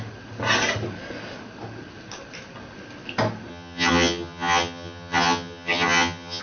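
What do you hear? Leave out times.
Metal spoons clinking and scraping against metal dinner plates as several people eat, in irregular short clinks and scrapes.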